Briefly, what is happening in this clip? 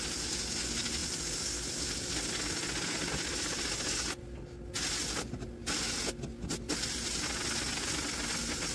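Sandblasting cabinet's blast nozzle firing abrasive onto rusted reel-mower parts.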